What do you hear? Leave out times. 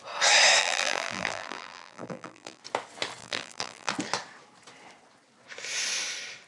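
Long breaths blown out, 'hoo', as a tension-relieving breathing exercise: three airy blows.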